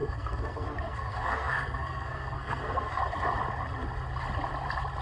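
Water lapping and sloshing against a small boat's hull over a steady low rumble, with faint voices in the background.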